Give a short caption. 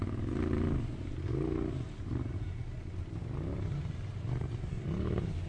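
Rock bouncer buggy's engine revving hard and unevenly, pitch surging up and down, with scrapes and knocks as the buggy works over rock.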